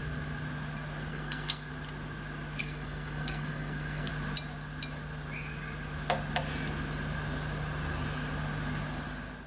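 A small machined metal engine part clicking and clinking against a lathe chuck as it is fitted by hand, about eight short, sharp clicks with a brief metallic ring, over a steady machine hum.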